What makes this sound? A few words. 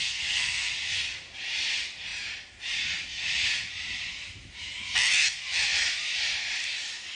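cockatoo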